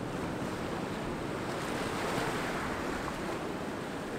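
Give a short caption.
Small ocean waves breaking among rocks and washing up a pebbly sand beach.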